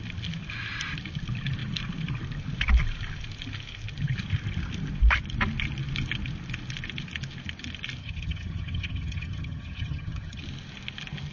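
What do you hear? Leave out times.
Underwater sound through a camera's waterproof housing.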